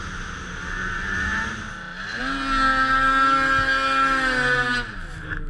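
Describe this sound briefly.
Snowmobile engine running at riding speed, its pitch rising and falling with the throttle over a steady hiss of wind and track.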